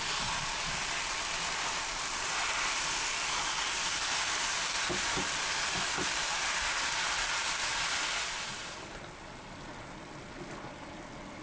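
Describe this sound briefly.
Ground beef and ground turkey sizzling in a ScanPan nonstick skillet as a silicone spatula stirs and breaks them up, with a few light knocks of the spatula against the pan.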